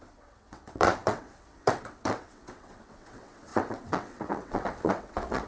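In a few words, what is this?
knocks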